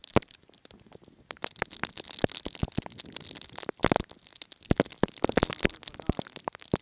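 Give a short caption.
Heavy rain, a steady hiss, with drops striking close to the microphone in many irregular sharp cracks and pops.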